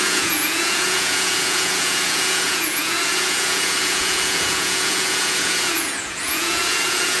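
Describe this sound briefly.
Electric drill spinning a drum-type spring-cable drain cleaner that is feeding its cable into a blocked kitchen sink drain. The motor whines steadily and sags in pitch now and then. It stops and restarts several times.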